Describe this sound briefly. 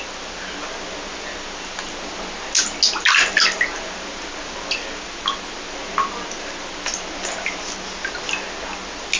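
Water dripping in a bathtub: scattered, irregular drips.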